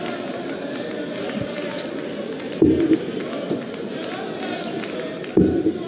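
Darts thudding into a Unicorn Eclipse bristle dartboard: two sharp strikes about three seconds apart, the second one louder, over a low steady murmur from the hall.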